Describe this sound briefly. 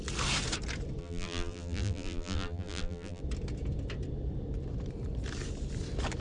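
Foil tape crinkling and crackling as its backing is peeled off and it is handled and pressed onto an air-leaking duct plenum, in many short scrapes and crackles.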